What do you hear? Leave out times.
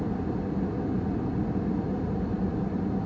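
Steady cabin noise of a jet airliner in cruise, heard inside the cabin: an even low rush of engine and airflow noise with a faint steady hum running under it.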